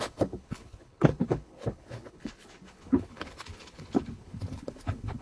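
Scattered clicks and knocks of one-handed bar clamps being set and tightened on a plywood drawer box, with a louder knock just over half a second in.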